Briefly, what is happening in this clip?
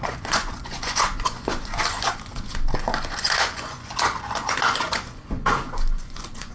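Upper Deck SP Game Used hockey card box and packs being torn open by hand, with irregular ripping and crinkling of wrappers.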